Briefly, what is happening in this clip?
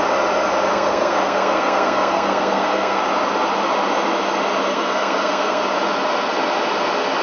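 Jisiwei I3 robot vacuum cleaner running on carpet: the steady whir and hiss of its suction fan and brushes, with a faint steady whine.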